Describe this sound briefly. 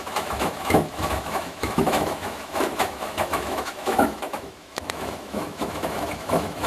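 Candy GrandO Plus front-loading washing machine turning its drum during a 40 °C wash: the wet clothes and water slosh and thud as they tumble, with many irregular clicks and knocks.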